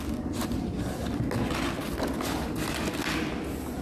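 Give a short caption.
Paper and card rustling and crinkling as folded paper flaps are opened and pages of a handmade project file are turned.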